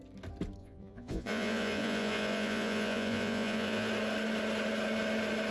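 Single-serve personal blender switched on, starting abruptly about one and a half seconds in and running steadily at full speed with a constant hum under loud whirring, blending ice, leafy greens and fruit into a smoothie.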